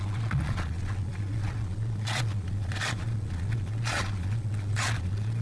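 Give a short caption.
Thin clear plastic bag being pulled and torn open by hand.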